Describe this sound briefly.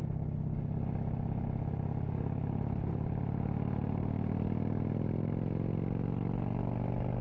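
Harley-Davidson V-twin motorcycle engine running under way, heard from the rider's seat.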